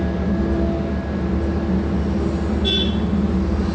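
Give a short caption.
Steady low hum of heavy port machinery.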